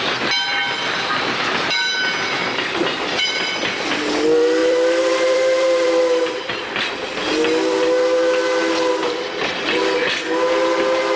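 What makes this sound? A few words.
steam locomotive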